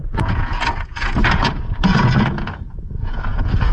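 Anchor gear at a boat's bow: irregular clicks and rattles of chain and metal fittings over a noisy background, with a brief low mechanical hum about halfway through, as the muddy anchor is brought up at the bow roller.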